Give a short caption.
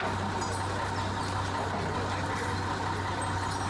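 Lorry engine idling with a steady low hum, with a few short sharp clicks.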